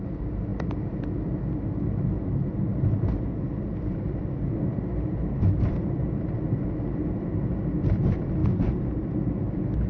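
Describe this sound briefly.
Road and engine noise heard from inside a moving car's cabin: a steady low rumble, with a few brief clicks and rattles along the way.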